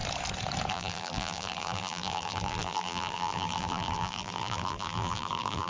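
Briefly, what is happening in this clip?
Coffee poured in a steady stream from a French press mug into a cup, the pitch of the filling sound rising slowly as the cup fills.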